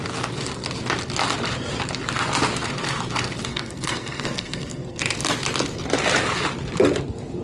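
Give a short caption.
Crinkling and rustling of packing paper and package wrapping being handled and torn open in a cardboard box.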